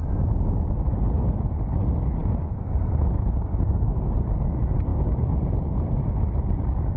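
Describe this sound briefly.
Steady wind rush and buffeting on the microphone of a camera flying with a paraglider, a loud low rumble with no engine tone in it.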